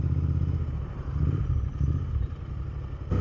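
Royal Enfield Interceptor 650's parallel-twin engine running through a loud aftermarket Gursewak exhaust, heard from the rider's seat. The note is steady at first, drops and breaks up unevenly about half a second in, then jumps sharply louder near the end.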